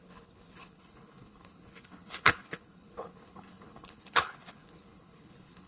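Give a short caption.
Pre-cut pieces being pushed out of a cardboard 3D puzzle sheet with a wooden toothpick: an irregular series of sharp snaps and small tearing sounds as the pieces break free.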